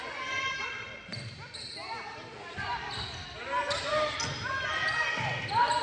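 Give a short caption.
Basketball bouncing on a hardwood gym floor among echoing players' and spectators' voices.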